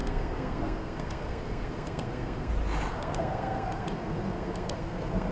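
Computer mouse clicking about eight times, a click every second or so, over a steady low background hum.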